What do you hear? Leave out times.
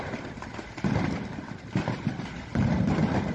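Fireworks set off by a large fire, going off continuously: an irregular stream of bangs, pops and crackles with deeper thumps.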